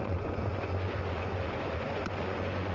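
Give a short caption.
Wind rushing over the microphone of a bicycle-mounted camera on a fast wet descent, over the hiss of tyres on the rain-soaked road.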